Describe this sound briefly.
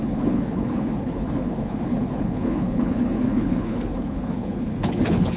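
Steady engine and road rumble heard from inside a moving car's cabin.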